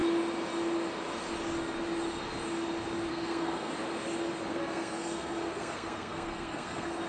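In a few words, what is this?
jet engine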